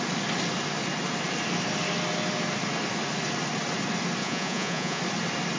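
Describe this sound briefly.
Willemin Macodel W408B five-axis CNC mill cutting stainless steel under flood coolant: a steady hiss of coolant spray mixed with the running spindle and cutter, unbroken throughout.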